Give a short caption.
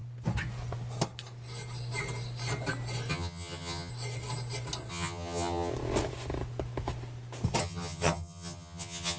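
Irregular metallic clinks, scrapes and knocks of tools and sheet-metal parts being handled inside a gas oven's burner compartment.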